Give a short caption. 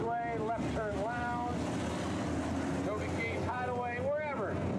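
Several Sport Mod dirt-track race cars running hard as the pack passes, their V8 engines making a continuous loud drone with engine notes rising and falling as the cars go by.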